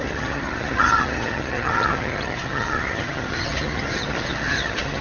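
A crow cawing three times, about a second apart, over a steady low rumble.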